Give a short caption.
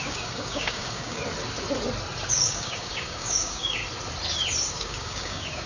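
Chickens clucking faintly.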